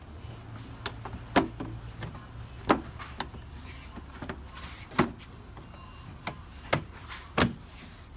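Isuzu D-Max front door trim panel being pressed back onto the door by hand, its plastic clips snapping home: about half a dozen sharp, irregularly spaced knocks and clicks over a low steady hum.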